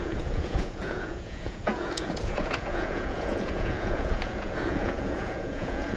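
E-mountain bike ridden fast over a rough dirt trail: tyres rolling and the bike rattling, with sharp knocks from impacts over roots and rocks. A thin steady whine runs through the middle.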